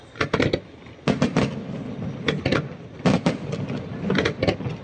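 Aerial fireworks shells bursting in quick succession: about a dozen sharp bangs in clusters over a steady low rumble.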